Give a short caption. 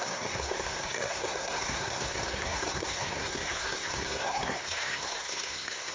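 Water trickling steadily out of a pipe into a small shallow pool, a faint, even splashing.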